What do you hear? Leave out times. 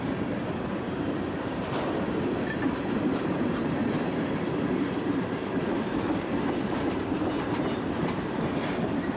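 Freight cars (tank cars and covered hoppers) rolling past close by: a steady rumble of steel wheels on rail with scattered wheel clicks.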